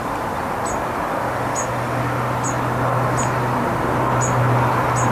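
Young dunnocks giving short, thin, very high call notes, about one a second. A steady low hum comes in partway through.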